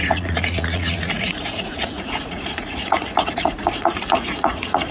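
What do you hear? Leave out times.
A small spoon stirring and scraping sugar and oil in a tiny stainless-steel bowl.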